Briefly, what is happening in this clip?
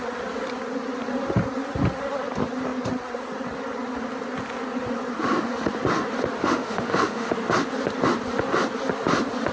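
A swarm of honeybees buzzing at close range: a dense, steady hum that holds one pitch, with stretches of frequent sharp ticks over it.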